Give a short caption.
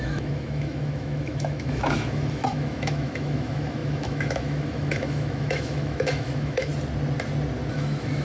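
Café counter work: scattered light clicks and taps of utensils and containers over a steady low machine hum.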